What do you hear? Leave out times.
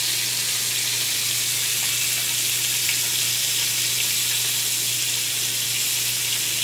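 Shrimp sautéing in sauce in a cast-iron skillet: a steady sizzle with no breaks, over a low steady hum.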